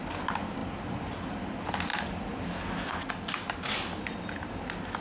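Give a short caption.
Replica Beats Studio plastic over-ear headphone being handled and turned over in the hands: a dozen or so scattered light clicks and knocks.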